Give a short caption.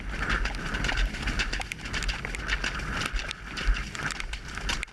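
A horse cantering on a wet, muddy track: loud wind rumble on the helmet camera's microphone over a run of hoofbeats and splashes through mud and puddles.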